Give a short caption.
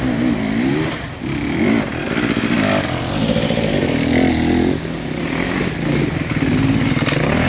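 Enduro dirt bike engines revving up and down on the throttle as two bikes come down a descent and ride past one after the other.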